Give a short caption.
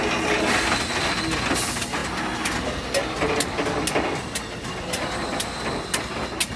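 Norfolk & Western J Class 611 steam locomotive standing in steam, giving a steady hiss and mechanical running noise.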